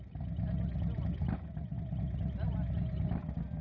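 Harley-Davidson touring bike's V-twin engine running steadily while riding, a loud low rumble with a brief dip just after the start.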